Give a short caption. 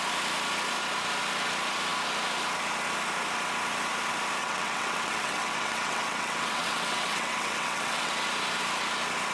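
Generator engine running steadily at a constant speed, a continuous even drone with a steady hum.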